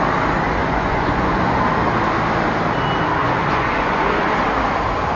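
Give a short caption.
Steady city street traffic: cars driving past on a busy road, with a low engine hum underneath.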